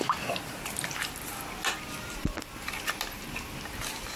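A spoon stirring raw chicken pieces in tomato sauce in a metal pot: soft wet squishing with scattered clicks and knocks of the spoon, the loudest two close together about two seconds in.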